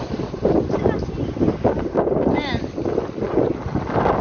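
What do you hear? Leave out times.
Strong wind buffeting the microphone, a loud, fluttering rumble that rises and falls in gusts.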